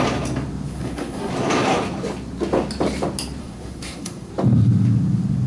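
A door scraping and creaking, with scattered knocks and clicks of someone moving in the dark; a low creak rises near the end.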